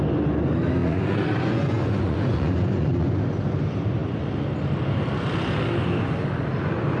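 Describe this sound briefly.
Street traffic running steadily.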